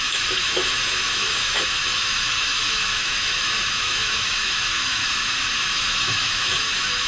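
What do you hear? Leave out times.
Knife cutting a rack of cooked baby back ribs on a serving tray.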